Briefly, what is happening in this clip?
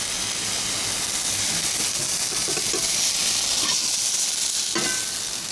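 Seared scallops sizzling in a hot skillet, with a few sharp clicks of a utensil against the pan as they are lifted out.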